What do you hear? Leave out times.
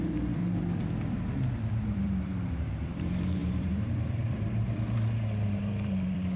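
A vehicle engine running steadily, its note dipping and rising a few times.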